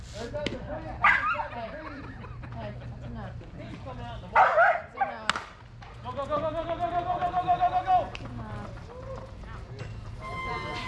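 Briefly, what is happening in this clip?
Indistinct shouts and chatter of people across an outdoor ball field, with one long held call and a few short steady high tones now and then.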